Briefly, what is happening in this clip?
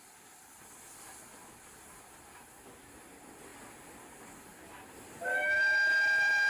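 Steam hiss and quiet rolling of GWR 9400-class pannier tank 9466 as it moves off slowly.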